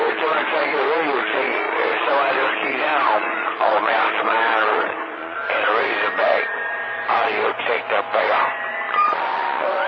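CB radio receiving long-distance skip on channel 28: distant operators' voices come through the speaker distorted and unintelligible, with steady whistling tones under them, a low one through the first half and higher ones for a few seconds past the middle.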